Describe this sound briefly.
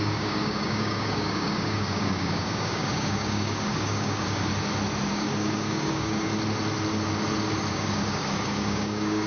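Twin Scania 12-litre six-cylinder diesel engines of a fast powerboat running steadily at speed, over a constant rush of wind and water.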